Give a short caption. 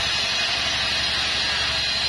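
Band sawmill running with its blade cutting lengthwise through a log: a steady machine hum under a hiss of sawing.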